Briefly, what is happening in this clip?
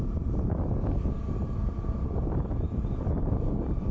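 Wind rushing over the microphone of a riding motorcycle, with the engine running steadily underneath.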